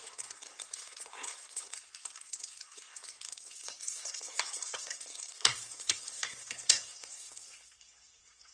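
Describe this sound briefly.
Food sizzling as it fries in a pan, with frequent small clicks.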